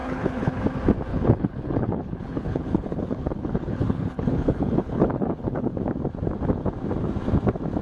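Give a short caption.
Outdoor construction-site and road-traffic noise.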